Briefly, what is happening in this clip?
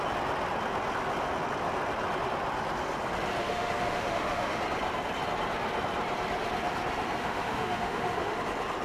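Fortschritt E303 self-propelled mower running steadily while mowing tall grass, its engine and cutting header heard together from the cab as a loud, even machine noise.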